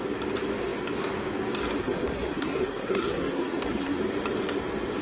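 A spoon stirring a liquid marinade of fish sauce, MSG and pepper in a ceramic bowl to dissolve the MSG, with light irregular clinks and scrapes against the bowl over a steady low hum.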